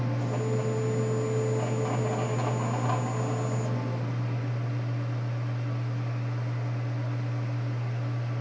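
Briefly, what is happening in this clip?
Steady low hum of a large-format inkjet printer's fans running while the print is stopped.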